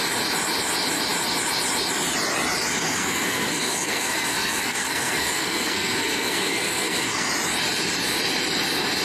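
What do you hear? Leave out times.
Oxy-acetylene torch flame hissing steadily as a copper refrigerant line joint on an evaporator coil is brazed.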